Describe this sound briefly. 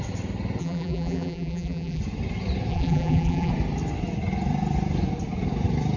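Small motor scooter engine running at low speed.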